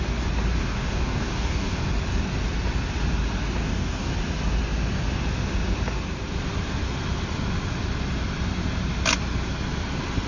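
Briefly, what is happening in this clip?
Steady low rumble of a Toyota 4x4's engine and tyres on a dirt track, heard from inside the cabin.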